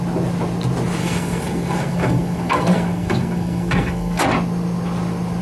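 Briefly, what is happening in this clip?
A few scattered knocks and thuds.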